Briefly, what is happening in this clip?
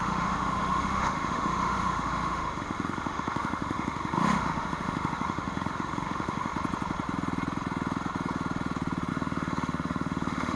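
Dirt bike engine running steadily while riding a rough trail, its pitch shifting a little with the throttle, with a few sharp knocks.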